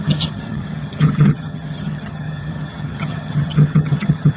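A sponge dabbing ink: soft pats on an archival ink pad, then quick dabbing through a plastic punchinella stencil onto lace trim. Two taps come about a second in, and a fast run of taps follows near the end.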